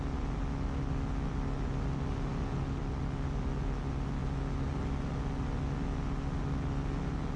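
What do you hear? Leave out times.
Quicksilver Sport 2S ultralight aircraft's engine and propeller running steadily at a constant setting, a loud, even drone that holds one pitch throughout.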